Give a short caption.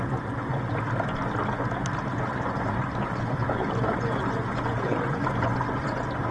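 Steady rushing of water circulating through a salmon hatchery fry tank, with a constant low hum, heard underwater.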